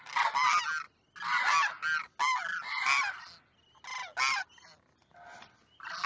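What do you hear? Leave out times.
Demoiselle cranes calling.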